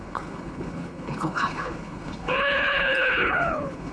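A single drawn-out, high-pitched cry lasting just over a second, holding its pitch and then sliding down at the end, after a few faint clinks and small mouth sounds.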